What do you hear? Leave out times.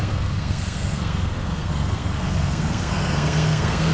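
Car engine running with a low rumble.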